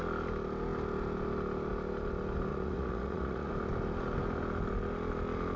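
Motorcycle engine running at steady revs while riding.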